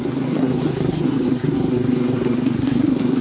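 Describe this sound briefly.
ATV engine running under load as the four-wheeler pushes through a muddy creek, its tyres churning and splashing the water.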